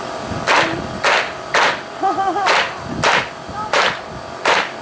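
A string of seven sharp gunshots, about two-thirds of a second apart.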